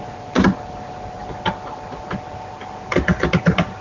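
Typing on a computer keyboard: a single keystroke about half a second in, a few faint taps, then a quick run of about eight keystrokes near the end, over a faint steady hum.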